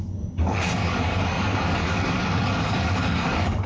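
Samsung front-loading washing machine on a delicates cycle: its water inlet valve opens about half a second in, and water rushes into the drum for about three seconds, then cuts off suddenly. A steady low hum runs underneath.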